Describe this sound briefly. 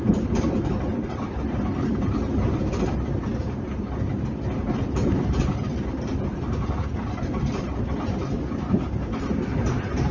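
Steady engine and road noise inside the cab of a 20-seat Fiat passenger van driving along a paved highway.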